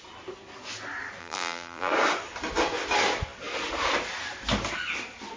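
Rustling and clicking of things being handled close by, in a run of bursts between about one and a half and four and a half seconds in, loudest near the middle, followed by a dull thump.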